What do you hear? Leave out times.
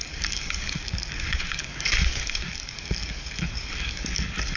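Skis hissing and scraping over soft, tracked-up snow during a downhill run, with irregular crackles and heavier knocks over bumps. A low rumble of wind buffets the camera microphone.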